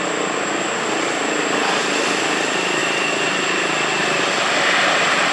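Steady outdoor background noise: an even hiss with a constant high-pitched whine over it and no distinct events.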